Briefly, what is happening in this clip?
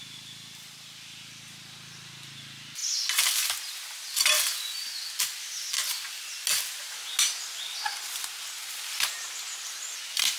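A blade chopping.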